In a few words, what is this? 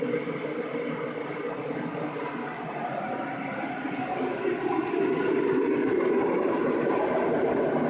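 machinery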